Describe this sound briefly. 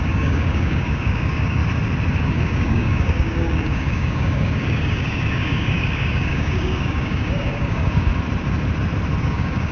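HO-scale model train rolling along the track, heard from a camera riding on a flatcar: a steady, close rumble and rapid clatter of the small wheels on the rails, with a faint steady tone above it.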